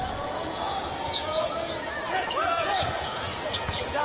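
Basketball being dribbled on a hardwood court, with short sneaker squeaks and steady arena crowd noise; a sharp ball bounce comes near the end.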